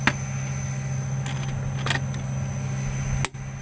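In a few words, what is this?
ratchet wrench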